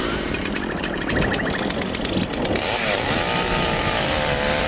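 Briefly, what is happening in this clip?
Chainsaw engine running and revving, its pitch rising and falling over and over.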